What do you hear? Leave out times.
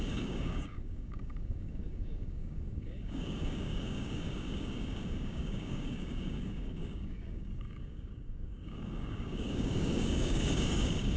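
Wind buffeting the microphone of a selfie-stick camera in paraglider flight: a loud, steady rumbling rush that swells and eases.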